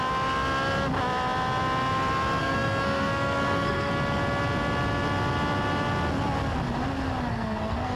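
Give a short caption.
Martini Formula 2 single-seater race car's engine heard onboard, over wind and road noise.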